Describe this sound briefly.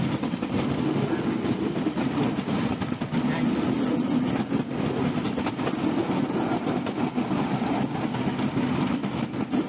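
Railway motor trolley running along the track: its engine and its steel wheels rolling on the rails make a steady noise with fine irregular ticks through it.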